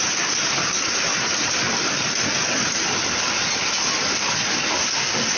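Heavy rain falling: a steady, even hiss with no breaks.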